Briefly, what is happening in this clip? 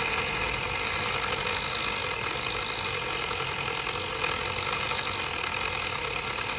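Small electric motor of a converted 1/24 slot car whirring as it spins the rear wheel against a razor knife that is trimming the wheel's plastic rim, used like a makeshift lathe.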